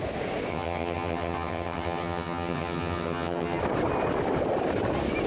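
Small sea waves breaking and foaming up a sandy beach in a steady wash of surf. The surf grows louder from about halfway through as a wave breaks close in, peaking near the end.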